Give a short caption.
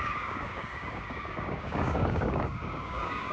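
Car tires squealing in long, wavering screeches as cars do stunts, over a low rumble of engines.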